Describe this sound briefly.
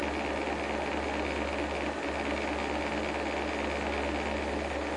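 Horizontal milling machine running, its arbor-mounted side-milling cutter taking a slot cut through a steel block. A steady mechanical grind runs throughout.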